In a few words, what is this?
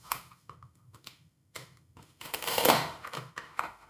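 velcro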